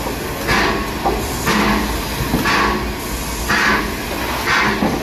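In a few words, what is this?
steam locomotive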